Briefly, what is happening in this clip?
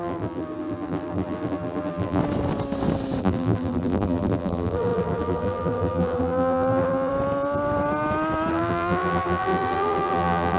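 2009 BMW S1000RR's inline-four engine at racing revs, its pitch climbing steadily under acceleration and falling back sharply several times with gear changes and braking.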